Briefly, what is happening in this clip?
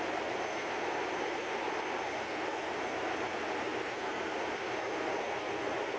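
Steady, loud drone of running diesel generator machinery in a ship's engine room.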